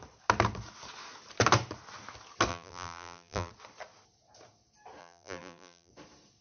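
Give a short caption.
A cardboard snack box being torn open and crinkled.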